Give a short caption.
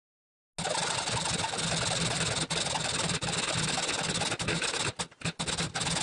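Hand hacksaw cutting through half-inch-thick aluminum plate held in a bench vise: a steady rasping in back-and-forth strokes.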